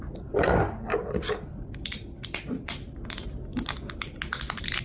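Fingers handling and twisting the metal coil unit of a dotStick Revo vape: a run of small, sharp metal clicks and taps, after one louder rustling thump about a second in.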